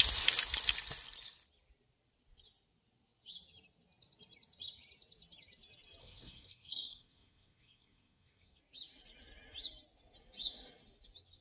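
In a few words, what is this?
frying food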